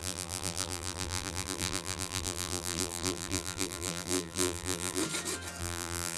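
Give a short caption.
A small hobby blade scraping along a 3D-printed plastic part in rapid, repeated short strokes, cleaning up a printed groove.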